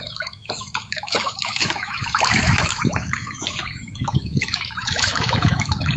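Water splashing and dripping as a hand reaches into the water and a fishing hand line is pulled up over the side of a wooden boat, with scattered light taps as a small fish is handled off the hook.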